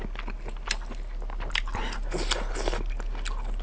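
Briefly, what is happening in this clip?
A person biting and chewing braised sheep rolls, close to a lapel microphone, with irregular bites and chews throughout. A steady low hum sits underneath.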